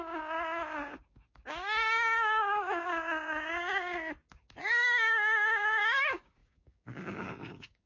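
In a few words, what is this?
cat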